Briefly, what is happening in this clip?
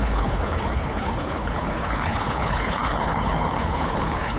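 Street traffic: vehicles passing on a city road.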